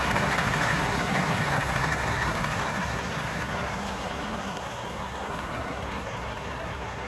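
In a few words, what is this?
truck engine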